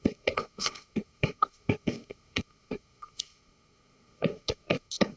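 Stylus tip tapping and clicking on a tablet's glass screen during handwriting: a quick, irregular run of faint sharp clicks, with a pause of about a second some three and a half seconds in.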